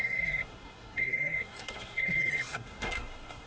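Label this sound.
car chime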